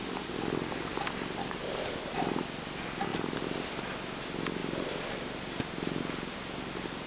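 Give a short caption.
Domestic cat purring steadily.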